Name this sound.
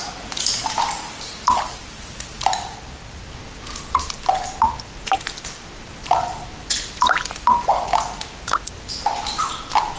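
water drops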